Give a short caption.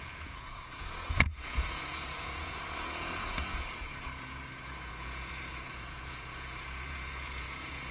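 Engine of a sport ATV (quad) running under way on a rough dirt trail, heard from a camera mounted on the machine, with steady rumble.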